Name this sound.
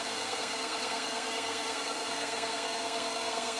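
electric spinning wheel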